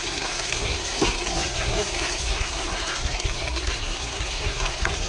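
Water running steadily down a blue-mat gold sluice as material is washed through, with a steady hum underneath.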